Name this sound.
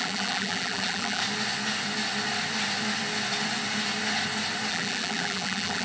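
mixer grinder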